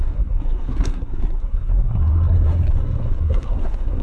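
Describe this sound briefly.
Honda XL700V Transalp's V-twin engine running under way on a gravel track, its note rising and falling gently over a heavy low rumble.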